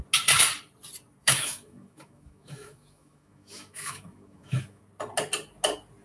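A screwdriver and small metal parts scraping and clicking against a Singer sewing machine as it is taken apart, in a handful of short bursts with pauses between.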